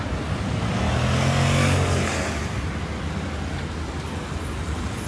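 A motor vehicle's engine passes close by, swelling to its loudest about two seconds in and then fading, over the steady hum of city street traffic.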